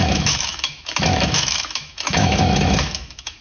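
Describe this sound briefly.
Husqvarna 252RX brushcutter's two-stroke engine being pull-started again and again.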